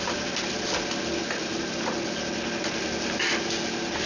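Scattered faint clicks and rustles of a person shifting and straining in a chair, with a short hiss, like a sharp breath, about three and a half seconds in.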